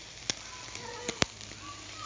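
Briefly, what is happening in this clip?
Marinated chicken sizzling on a wire grill over hot charcoal, a steady hiss.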